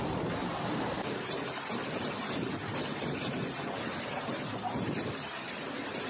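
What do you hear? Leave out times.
Hailstorm: hail and rain pouring down in a steady, dense roar while strong wind gusts against the microphone.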